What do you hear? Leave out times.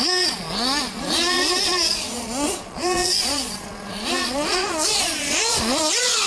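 Several radio-controlled cars' motors revving up and down in rapid, overlapping rises and falls as they race around a track, with a steady drone underneath.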